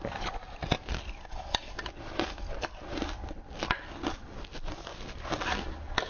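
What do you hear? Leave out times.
Ice crunching and cracking between teeth as matcha-coated ice is chewed, a dense run of irregular crunches, with a metal spoon at times scraping the steel bowl.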